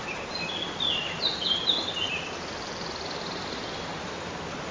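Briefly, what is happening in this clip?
Steady rush of a waterfall, with a songbird singing three bursts of rapid high chirping phrases over it.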